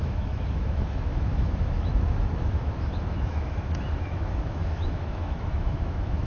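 Wind buffeting the microphone, a low uneven rumble, with a few faint, short bird chirps over it.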